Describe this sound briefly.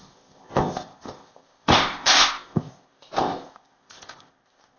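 A sealed trading-card box and its packaging being handled and opened.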